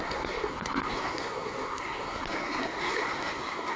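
Water sloshing and lapping around a small boat, with a short loud burst at the very start, a few sharp knocks in the first second and another about two and a half seconds in.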